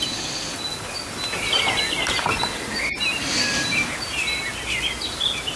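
Small birds chirping in quick, varied twitters, thickest in the second half, with one sharp knock about two seconds in.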